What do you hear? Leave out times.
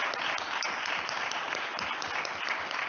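Audience applauding.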